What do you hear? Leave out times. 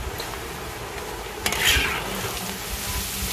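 Potato chips deep-frying in hot oil in an iron karahi, with a steady sizzle.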